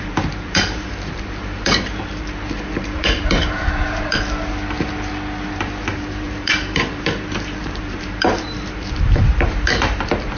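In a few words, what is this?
spoon and bowl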